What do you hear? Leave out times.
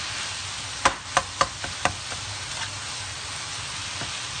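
Spring-roll filling of ground meat, bean sprouts and shredded carrot sizzling as it is stir-fried in a pan with a spatula.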